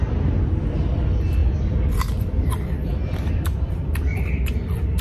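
Raw cucumber being bitten and chewed: a run of short, crisp crunches from about two seconds in, over a steady low rumble.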